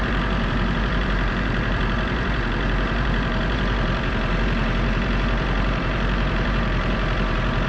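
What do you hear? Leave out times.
Compact utility tractor's engine running at a steady speed as it drives along a trail.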